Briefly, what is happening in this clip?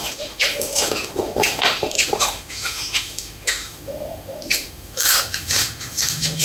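Close-up eating sounds: irregular crisp crunches and wet chewing as crispy dry-fried salted fish and raw young jengkol are chewed with rice.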